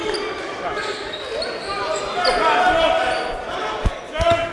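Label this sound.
basketball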